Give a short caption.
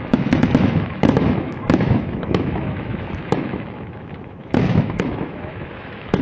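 Aerial fireworks display: shells bursting one after another in sharp bangs over a continuous low rumble.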